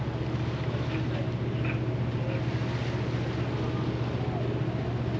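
Seattle–Bainbridge Island ferry under way: a steady low engine hum with an even rushing noise over it.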